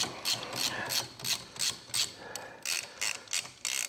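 Hand ratchet with a T30 Torx bit backing out a brake-pad retaining pin on a UTV caliper: the pawl clicks in a steady run, about three or four clicks a second, turning into a quicker rattle near the end.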